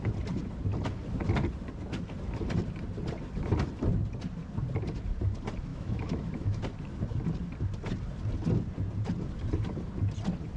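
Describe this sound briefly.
Swan pedal boat under way: a continuous low churning rumble from the paddle wheel and water, with irregular wind buffeting on the microphone.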